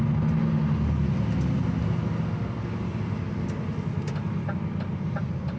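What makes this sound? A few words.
truck engine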